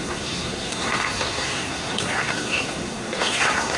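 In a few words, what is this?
birds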